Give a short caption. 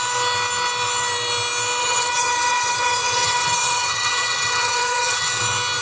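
Portable cordless mini vacuum cleaner switched on, its motor spinning up into a steady high whine while it sucks up sand and dust from a desk.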